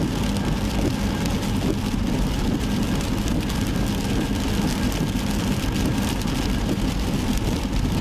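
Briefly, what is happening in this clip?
Inside a car driving on a rain-soaked highway: steady tyre and road noise on the wet pavement with a low engine drone, and heavy rain on the windshield.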